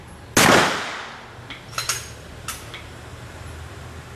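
A single gunshot about half a second in, its report fading over about a second, followed by a few faint, short clicks.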